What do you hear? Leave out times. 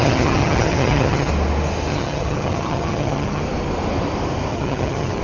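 City street traffic noise with a heavy vehicle rumbling past.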